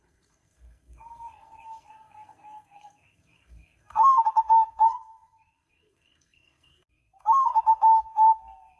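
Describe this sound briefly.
Zebra dove (perkutut) singing.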